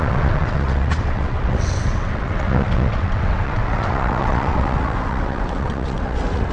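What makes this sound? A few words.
traffic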